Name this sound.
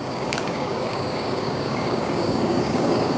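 blowtorch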